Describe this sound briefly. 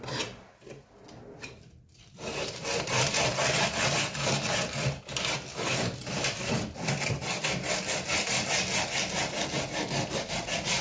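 Hand sanding of a steel bayonet scabbard coated in grey filler, an abrasive rubbed rapidly back and forth along it.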